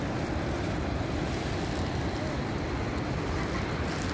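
Steady low rumble of wind buffeting the microphone on an open tour-boat deck, with the rush of river water around the boat beneath it.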